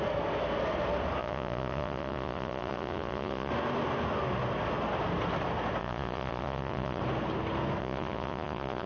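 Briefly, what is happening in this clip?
Volvo Olympian double-decker bus under way, heard from inside on the upper deck: its engine and drivetrain run loud and steady, with a faint whine that slowly rises and falls in pitch.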